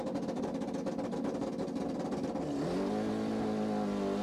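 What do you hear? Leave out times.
A racing car's engine revving hard, its pitch sweeping up and down between gears.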